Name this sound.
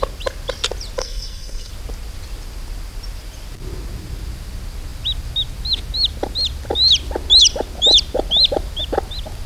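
chick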